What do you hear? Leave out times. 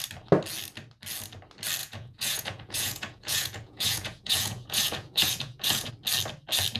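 Ratcheting screwdriver driving the screw of a QD sling cup into a polymer rifle stock.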